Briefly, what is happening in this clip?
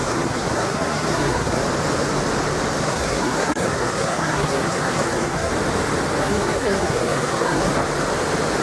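Steady rush of wind on the microphone and churning wake water from a moving ferry, over a low steady hum from the ship's engines.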